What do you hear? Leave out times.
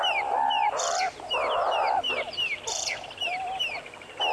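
Meerkats chattering, with irregular clusters of wavering calls over a fast, steady run of short high chirps.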